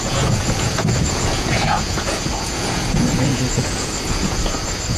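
Forest insects singing: a steady high-pitched chorus with a faint note pulsing about five times a second.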